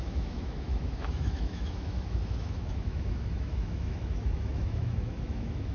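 Busy city street ambience: a steady low rumble of passing road traffic.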